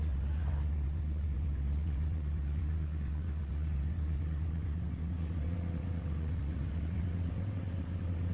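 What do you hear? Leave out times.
1957 Ford Fairlane Skyliner idling steadily while its retractable hardtop is operated, a low, even hum.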